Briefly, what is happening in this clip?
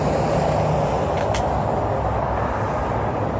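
DeWalt FlexVolt 60 V 2.5-gallon battery-powered air compressor running steadily as it fills its tank.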